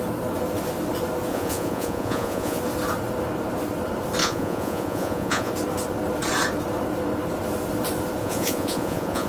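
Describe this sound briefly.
Meat sizzling on a wire-mesh grill over a charcoal fire, with scattered sharp clicks from the crackling coals and the metal tongs on the grate, over a steady low hum.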